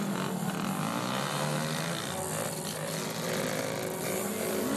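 Several dirt-bike engines running and revving as the bikes pull away, the engine pitch rising and falling.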